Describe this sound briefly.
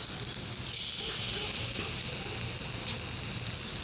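Glazed quail sizzling on a charcoal grill grate: a steady hiss with scattered crackles.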